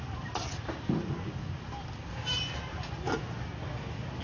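Busy market background: a steady low rumble with a few sharp clinks and knocks, one of them ringing briefly like struck metal.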